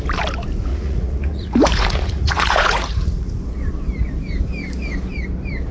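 Water sloshing and splashing against a kayak hull while a hooked fish is fought on a spinning rod, over a steady low hum. A few brief swishes come in the first half, and near the end there is a quick run of about eight short falling chirps.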